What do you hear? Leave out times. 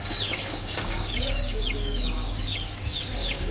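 Chicken yard sounds.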